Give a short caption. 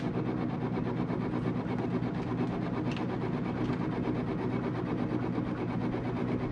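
Metal lathe running, turning an offset stud held in a four-jaw chuck with the cutting tool on the work: a steady machine drone, with a couple of faint clicks early on.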